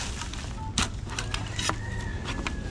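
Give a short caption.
Scattered sharp knocks and clicks over a steady low rumble.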